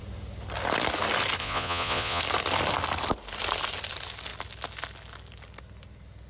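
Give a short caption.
A car tyre slowly rolling over and crushing plastic drink bottles and other plastic objects: a string of sharp cracks, snaps and crunching.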